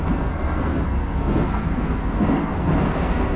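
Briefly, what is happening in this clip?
Keisei Line electric commuter train running, heard on board.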